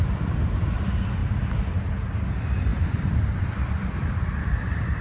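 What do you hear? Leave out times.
Wind buffeting the microphone: an irregular low rumble.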